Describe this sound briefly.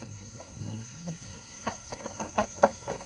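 Wooden sofa legs being twisted by hand into the fabric-covered base of a sofa: scattered short clicks, taps and creaks. Under them runs a steady high drone of insects.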